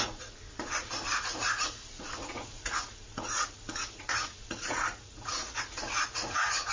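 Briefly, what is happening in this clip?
A steel ladle stirring and scraping thick spice masala around a metal kadhai in irregular strokes, with the masala sizzling in hot oil as it fries until the oil separates.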